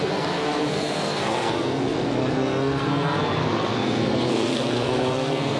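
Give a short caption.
Engines of 1.6-litre turbocharged touring race cars running at speed, a steady drone whose pitch drifts up and down slightly, heard through a television's speaker.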